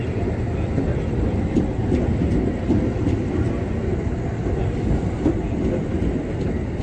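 KRL commuter electric multiple-unit train passing at speed: steady wheel-on-rail rumble with scattered clicks as wheels cross rail joints, easing off slightly as the last cars go by.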